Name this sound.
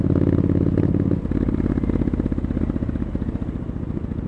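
motorcycle engine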